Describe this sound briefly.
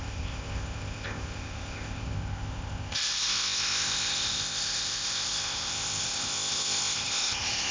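Steady engine running.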